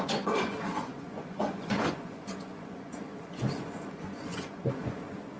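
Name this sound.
cooking pot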